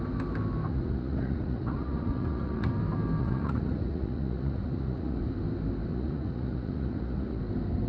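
VCR rewinding a VHS tape at full speed on open reels: a steady whir from the capstan/reel motor and spinning reels. A faint whine comes in briefly at the start and again from about two to nearly four seconds in.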